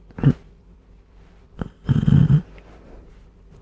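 A man's sleepy breathing sounds: a short low snort, then about a second and a half later a rough, low snore-like sound lasting about half a second.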